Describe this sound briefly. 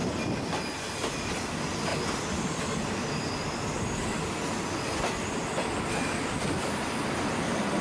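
Thai passenger train running along the track, heard from the carriage window: a steady rumble and rush of wheels on rails.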